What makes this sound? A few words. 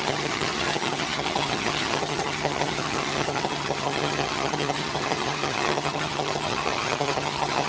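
diesel train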